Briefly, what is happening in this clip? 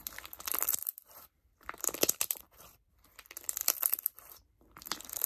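Clear crunch slime, a clear base with crunchy block beads mixed in, pressed and squeezed by hand.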